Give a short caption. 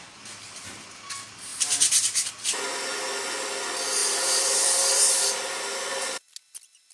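Hand sanding on the metal intake-port flange of a Polaris SLT780 waverunner engine block, in quick, even back-and-forth strokes.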